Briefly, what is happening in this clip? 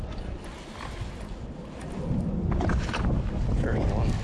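Wind buffeting the microphone, a steady low rumble, with scattered clicks and knocks from fishing tackle being handled.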